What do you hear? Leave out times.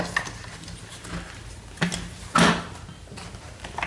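The front fork and plastic swivel-mechanism parts of a Mountain Buggy Urban Jungle stroller clicking and knocking as they are handled and fitted back together.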